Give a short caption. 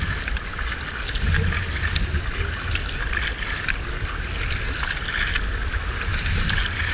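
Racing kayak being paddled: a steady wash of water splashing along the hull, with faint irregular low thumps and small splashes from the paddle strokes.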